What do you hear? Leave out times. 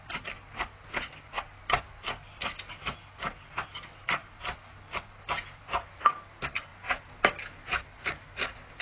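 Pestle pounding green papaya salad in a clay mortar.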